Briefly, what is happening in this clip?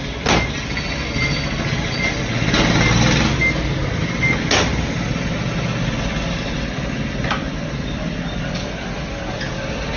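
Samsung fully automatic top-load washing machine: a steady low hum.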